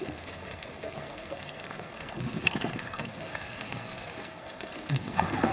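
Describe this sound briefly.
Scuba regulator breathing underwater.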